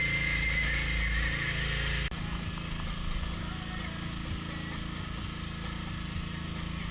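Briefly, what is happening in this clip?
Small petrol generator running steadily, a continuous even engine drone powering the boat's green squid-fishing lights.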